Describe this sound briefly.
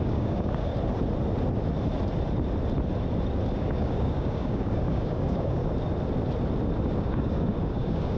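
Car driving steadily: continuous road and engine rumble, heavy in the low end.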